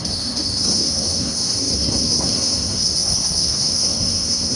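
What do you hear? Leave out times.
Insects chorusing.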